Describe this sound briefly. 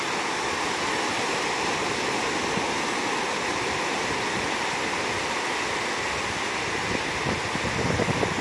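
Ocean surf washing steadily onto a beach.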